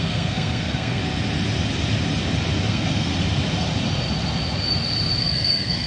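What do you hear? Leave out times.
Passenger coaches of a Class 47-hauled train rolling past along the platform, wheels running on the rails in a dense rumble.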